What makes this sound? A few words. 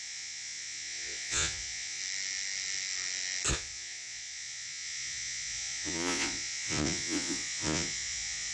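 click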